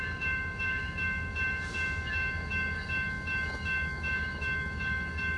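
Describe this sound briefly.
Railroad grade-crossing bell ringing over and over while a BNSF freight train's diesel locomotives approach at low speed, their engines rumbling low underneath.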